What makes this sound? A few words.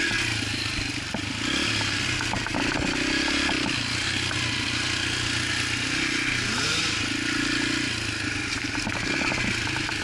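dirt bike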